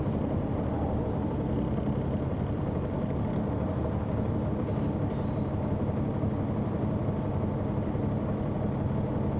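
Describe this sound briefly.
Caterpillar C-9 ACERT diesel engine of a 2004 Neoplan AN459 articulated bus running, heard from inside the bus.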